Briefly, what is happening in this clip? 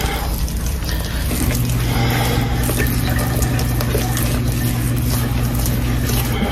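A spoon stirring thick cake batter in a bowl by hand: soft, continuous scraping and squishing.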